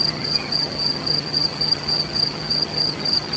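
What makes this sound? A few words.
chirping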